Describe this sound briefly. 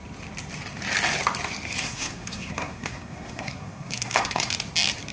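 Plastic packaging crinkling and crackling as it is pulled and torn off a small block, in scattered sharp crackles.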